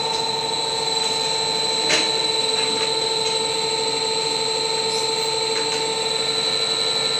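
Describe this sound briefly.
Steady electrical whine and hum from a Lenze SMVector frequency inverter running under test after repair, several fixed tones held without change. A few faint clicks come in along the way.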